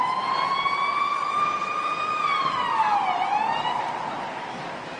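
Emergency-vehicle siren wailing. The pitch rises slowly, falls about three seconds in, rises again and fades near the end.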